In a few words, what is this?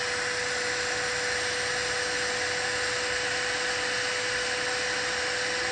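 heat gun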